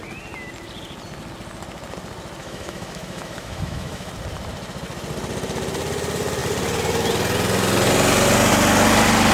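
A 7.25-inch gauge miniature locomotive with a driver aboard running towards the listener, its motor and wheels growing steadily louder over several seconds. The sound cuts off abruptly just before the end.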